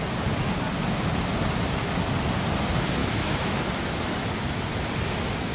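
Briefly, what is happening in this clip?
Heavy ocean surf breaking continuously on a rocky lava shoreline, a steady loud rush of water with foam washing up over the rubble beach.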